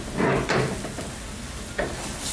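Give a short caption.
Metal spoon scraping and stirring diced onion and garlic around a large nonstick frying pan over a light sizzle of oil. The scrapes come as short strokes.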